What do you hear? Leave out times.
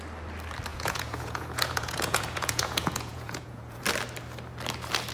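Clear plastic sheeting of a steam bag crinkling and crackling as gloved hands handle it around clamped oak strips.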